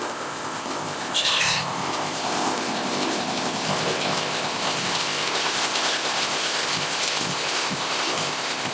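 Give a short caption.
Heavy rain pelting a car's roof and windshield, heard from inside the car as a steady dense hiss.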